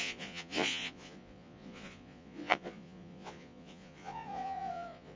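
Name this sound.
hand sanding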